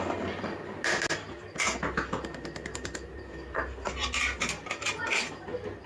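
Steel spoon clinking and scraping against aluminium kulfi moulds and an iron kadai while thick mawa mixture is spooned into the moulds: scattered sharp clicks and taps, a quick run of them about three and a half seconds in.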